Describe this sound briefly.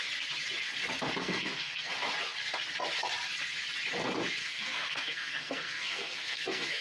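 Tap water running steadily into a sink while dishes are rinsed, with frequent clinks and knocks of a metal pot, plastic bowls and plates being handled and stacked.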